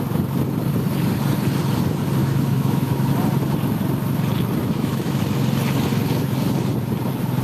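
Tricycle's motorcycle engine running steadily while riding, with wind buffeting the microphone.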